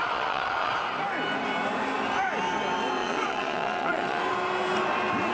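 Steady stadium crowd noise, a dense murmur of many voices.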